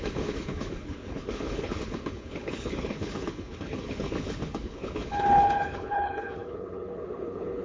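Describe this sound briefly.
Train running noise, steady along the track.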